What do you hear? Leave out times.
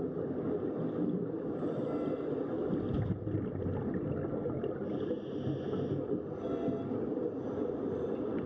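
Underwater sound of scuba diving.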